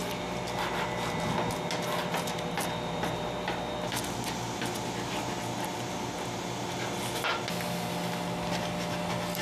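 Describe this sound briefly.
Baking paper being peeled off sheets of sponge cake and handled, with scattered crinkles and crackles, over a steady hum of kitchen machinery.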